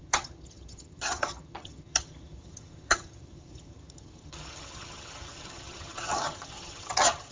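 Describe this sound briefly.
Metal spoon scraping and knocking against a metal kadai as washed flattened rice (aval) is stirred through jaggery syrup, a few separate strokes.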